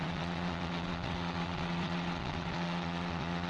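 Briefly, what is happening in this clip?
Paramotor engine and propeller running at a steady cruise setting in flight, a constant drone with no change in pitch, mixed with rushing air.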